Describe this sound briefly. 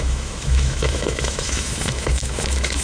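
Hard-pressed black iron oxide blocks being crushed, crunching and crumbling with a dense run of crackles and sharp snaps.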